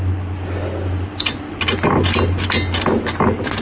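Steel bolts clicking and clinking against metal as they are handled and threaded into nuts welded onto a homemade steel lathe steady rest. A quick, irregular run of sharp metallic clicks starts about one and a half seconds in.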